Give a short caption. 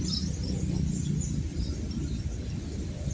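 Outdoor ambience: a steady low rumble under scattered short, high bird chirps and a steady high insect drone.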